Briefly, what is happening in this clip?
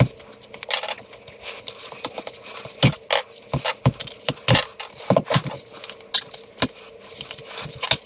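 An 8.5-inch scooter tyre being worked off its wheel rim by gloved hands: irregular clicks, snaps and scrapes of rubber and plastic against the rim.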